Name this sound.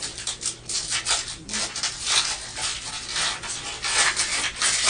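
card pack wrapper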